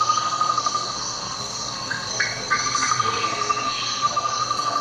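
Dance soundtrack of high, insect-like chirring: a pulsing steady tone with fainter higher pulses about four a second, and three short rising chirps about two to three seconds in.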